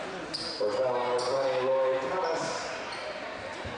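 Basketball game in a gym: crowd voices with one long shout starting about a second in, sneakers squeaking briefly on the hardwood court, and a ball bounce near the end, all echoing in the large hall.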